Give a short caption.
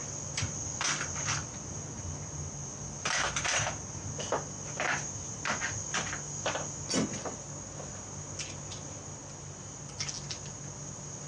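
Hand tools working wood at a workbench.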